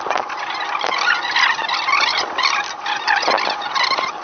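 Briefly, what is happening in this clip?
LEGO Mindstorms NXT servo motors and plastic gear trains of a ball-sorting warehouse robot running, with high-pitched whirring and squeaking.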